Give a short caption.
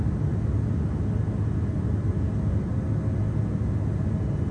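Steady cabin noise inside an Embraer E170 airliner in flight: the low rush of airflow and hum of its twin GE CF34 turbofan engines, unchanging throughout.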